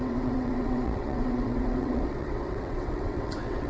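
Steady fan hum of lab equipment and room ventilation, with a steady low tone that drops out about two seconds in. A single light click comes near the end.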